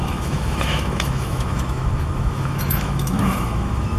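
Steady low wind rumble on the microphone, with a few light clicks and clinks, the sharpest about a second in.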